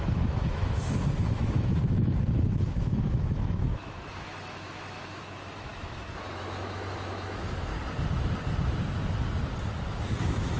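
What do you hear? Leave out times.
Big American semi-trucks driving past, their diesel engines and tyres making a steady low rumble, with wind on the microphone.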